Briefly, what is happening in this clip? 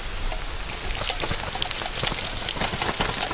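Water poured from a kettle onto a campfire's hot embers, hissing and crackling as it puts the fire out.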